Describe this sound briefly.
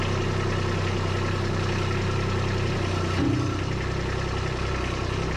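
Kubota compact tractor's diesel engine running steadily while the front loader is worked.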